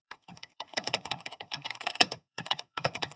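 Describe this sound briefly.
Computer keyboard typing.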